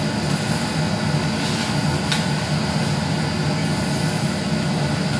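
Steady whooshing hum of a fan motor running, with one faint click a little over two seconds in.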